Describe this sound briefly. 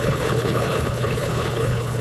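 Countertop blender switched on and running steadily, its motor giving a loud, even low hum and whir as it purées a full jar of chopped peppers, onions, garlic and cilantro for sofrito.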